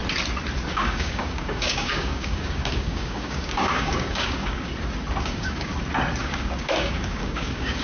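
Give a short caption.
Rain falling: a steady hiss with irregular, louder drops striking a hard surface as sharp ticks.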